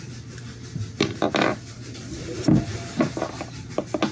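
Handling noises from a plastic Elmer's glue bottle being opened and squeezed over a glass bowl: a few short crackles and clicks, with one dull thump a little past the middle as the loudest.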